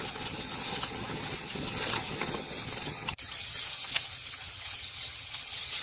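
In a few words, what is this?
water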